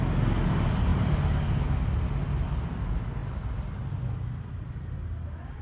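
A motor vehicle passing by, its engine and road noise loudest in the first couple of seconds and then fading away.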